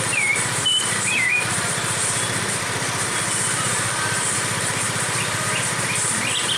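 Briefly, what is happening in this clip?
Caged azulejo, a blue songbird, singing in three spells of quick twittering chirps that rise and fall.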